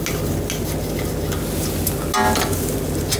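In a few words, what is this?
ratchet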